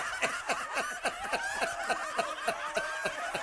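Laughter from several people at once, a steady run of short falling 'ha' sounds overlapping one another.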